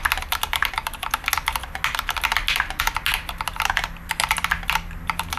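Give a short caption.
Fast typing on an Idobao ID80 mechanical keyboard fitted with Krytox 205g0-lubed Turquoise Tealio 65g linear switches and SA-profile ABS keycaps: a dense, irregular clatter of keystrokes.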